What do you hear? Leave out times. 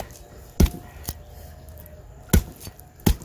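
Meat cleaver chopping through a raw pig's leg onto a thick round wooden chopping block.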